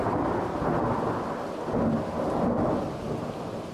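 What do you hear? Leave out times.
Steady rain hiss.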